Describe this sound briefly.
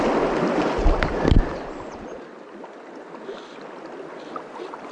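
Shallow river water running over a stony bed, a steady rushing hiss.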